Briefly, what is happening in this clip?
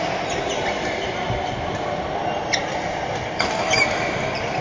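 Badminton rackets striking shuttlecocks.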